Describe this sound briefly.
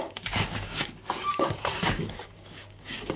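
Handling noise.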